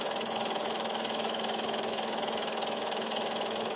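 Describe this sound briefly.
Steady mechanical whir and hum of an 8mm film projector running.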